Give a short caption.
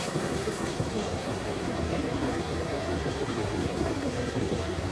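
Freight cars of a passing train, covered hoppers, boxcars and tank cars, rolling by: a steady rumble and clatter of steel wheels on rail.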